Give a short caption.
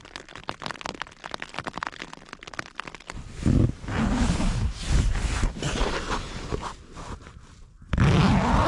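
Rain pattering on the taut eVent fabric of a Rab Ridge Raider hooped bivy, heard from inside as a dense run of sharp, irregular ticks.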